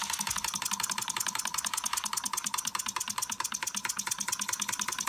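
Small model steam engine running on compressed air, its exhaust chuffing in a rapid, even run of short puffs and clicks.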